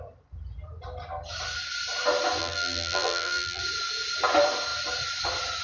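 A steady, loud hiss that starts about one and a half seconds in and runs for about five seconds, with a thin whistling tone through it. Several knocks and clatters sound underneath.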